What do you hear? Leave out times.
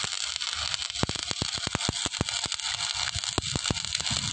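Stick arc welding on rusty steel: the electrode's arc sizzling and crackling steadily, with many sharp spatter pops.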